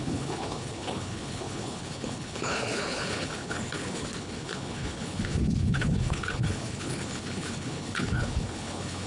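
Hand work with a metal tool on the exposed clutch hub of a Kawasaki Bayou 400 engine: scattered faint metallic clicks and knocks. A few dull thumps come about five and a half to six and a half seconds in, the loudest part.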